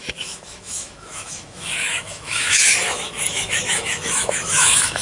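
A whiteboard eraser wiping marker writing off a whiteboard in repeated rubbing strokes. It is faint for the first two seconds, then grows louder.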